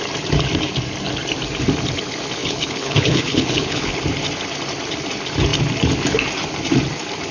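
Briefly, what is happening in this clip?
Courgette chunks dropping one after another into a pan of curry masala, each landing with a soft thud over a steady sizzle.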